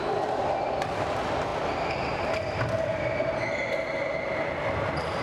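Badminton rackets striking a shuttlecock, sharp cracks about half a second in and again around two and a half and three and a half seconds in. Under them runs a loud steady hall din with drawn-out high squeaks coming and going.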